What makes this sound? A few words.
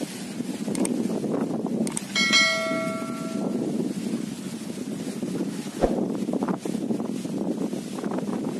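bell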